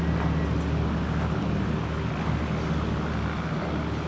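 Boat engine running with a steady low drone, with wind on the microphone.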